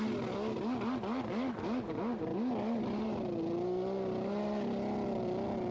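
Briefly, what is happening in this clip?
Yamaha SuperJet stand-up jet ski's custom 1200cc two-stroke triple engine, heard from on board as it is ridden.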